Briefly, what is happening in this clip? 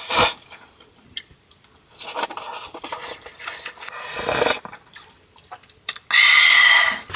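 Ramen noodles being slurped from a pot, in a series of noisy slurps of varying length.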